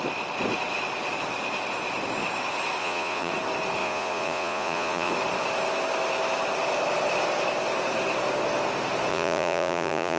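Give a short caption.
A DB class 212 diesel-hydraulic locomotive and its train of passenger coaches running past close by: the engine running under the rumble and clatter of wheels on the rails.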